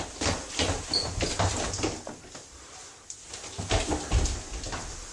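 Scuffling on a wooden floor: irregular thuds and shuffling footsteps as two people grapple and push, with one heavier thud about two thirds of the way through.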